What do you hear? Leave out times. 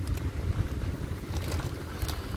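Steady low rumble of a safari vehicle driving slowly along a dirt forest track, heard from on board, with wind buffeting the microphone.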